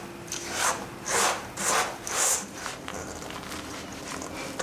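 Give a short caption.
Wooden spoon stirring a thick mix of sweetened condensed milk, cocoa powder and crushed biscuits in a stainless steel bowl.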